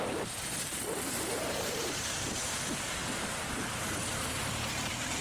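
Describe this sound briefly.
A bunch of road-racing bicycles rushing past, tyres and freewheels hissing.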